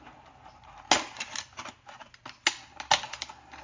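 Utility knife cutting at a packaging tie and the cardboard tray holding a toy, with a few sharp snaps. The loudest snap comes about a second in, and two more come close together near the end.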